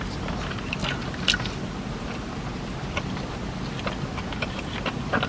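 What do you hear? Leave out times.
A person chewing and biting food close to the microphone.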